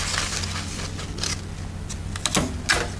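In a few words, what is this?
paper handling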